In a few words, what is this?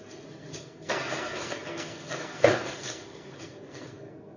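roasting pan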